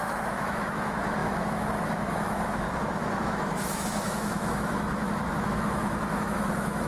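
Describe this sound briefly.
Norfolk Southern diesel-electric locomotives rolling past, a steady loud engine drone mixed with wheel and rail noise.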